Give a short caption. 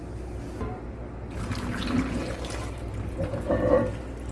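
Hot soy-sauce brine poured from a pot into a glass bowl of cut onions and chili peppers.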